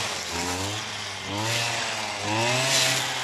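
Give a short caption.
Brush cutter's small engine cutting tall brachiaria grass.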